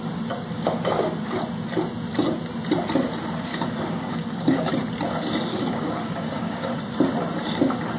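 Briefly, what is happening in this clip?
Spring water poured from a plastic pitcher into a one-gallon glass jug of dissolved honey, topping up the mead must.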